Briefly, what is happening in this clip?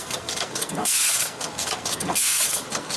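Automated fork press line running its cycle.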